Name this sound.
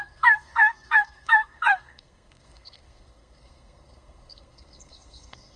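turkey call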